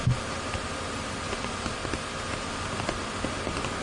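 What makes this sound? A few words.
room tone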